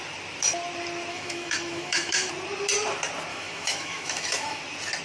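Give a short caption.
A metal spoon clinking lightly against a small dish, about a dozen irregular clicks, as yeast is mixed into lukewarm water.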